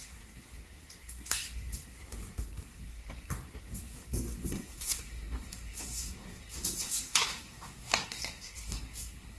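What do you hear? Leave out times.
Origami paper crinkling and rustling faintly as hands fold and crease it, in scattered soft crackles.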